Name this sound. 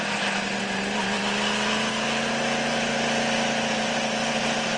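motorcycle engine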